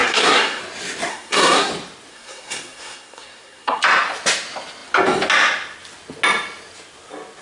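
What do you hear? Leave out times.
New steel front lower control arm of a 2002 Chevy Suburban being worked by hand onto the torsion bar and pushed up into its frame mounts: a series of irregular metal clunks and scrapes, some ringing briefly.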